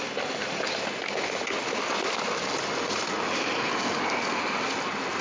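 Steady outdoor background noise, with several short sharp clicks and taps in the first half.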